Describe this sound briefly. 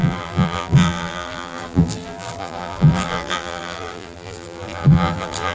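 A person's heavy, uneven breathing: several drawn breaths, with short low thuds at irregular intervals between them.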